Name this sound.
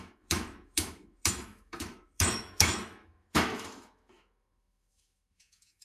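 hammer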